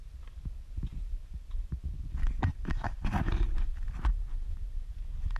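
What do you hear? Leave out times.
Low rumble and irregular thumps on a moving camera's microphone, from wind and handling.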